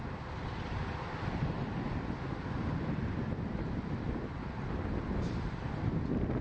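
Wind rumbling on the microphone over the engine of an approaching 1988 MCI TC40-102N Classic diesel transit bus, with nearby car traffic.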